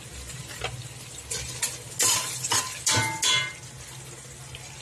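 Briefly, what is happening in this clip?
A long steel spoon clinking against a stainless-steel pot as raw chicken pieces are added to masala: several sharp metallic clinks with a short ring.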